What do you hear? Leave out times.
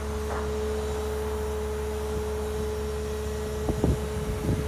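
Caterpillar M322D wheeled excavator's diesel engine running under load with a steady hydraulic whine while the boom and stick reach out, and a few brief knocks.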